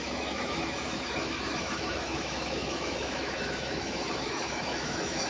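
Portable band sawmill running loud and steady as its blade rips an acacia board fed through it.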